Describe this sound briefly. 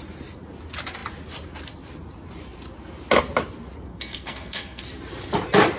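Hand tools being handled at an engine during spark plug work: scattered metallic clicks, clinks and knocks at irregular intervals.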